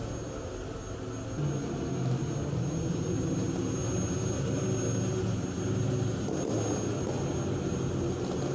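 A small wheeled robot's electric drive motors humming steadily as it rolls across a wooden floor, growing louder about one and a half seconds in as it comes close, with a thin high whine over it. A couple of sharp clicks come about six and a half seconds in.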